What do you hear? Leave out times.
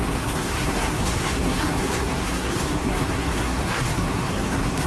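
A husky sloshing and splashing in a plastic tub of water, with water spilling over the edge as it climbs out.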